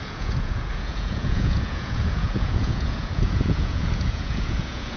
Soundscapes > Urban
Car with studded tires recorded on phone
Car, passing, studded, tires